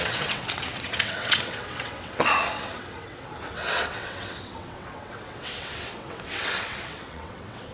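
A young man crying: sobbing breaths and sniffs a second or two apart, louder at first and softer toward the end.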